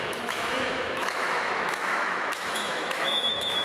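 Volleyball referee's whistle: one long, steady blast starting about two and a half seconds in, the signal to serve. Under it, a steady hall din of voices and a few thumps of the ball.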